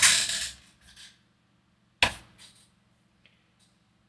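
A short rush of hissy noise at the start, then a single sharp click a little past two seconds in, followed by a couple of faint ticks, over a faint steady low hum.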